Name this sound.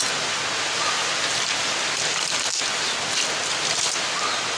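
metal cup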